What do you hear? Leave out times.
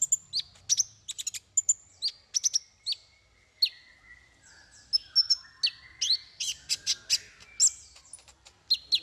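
Male kolibri ninja (van Hasselt's sunbird) singing: rapid strings of short, high-pitched chirps and trills, broken by a few brief pauses.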